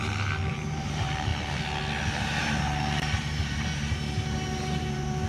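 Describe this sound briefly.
Tron 7.0 electric RC helicopter in flight.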